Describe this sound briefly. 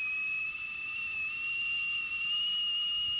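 Stovetop tea kettle whistling at the boil.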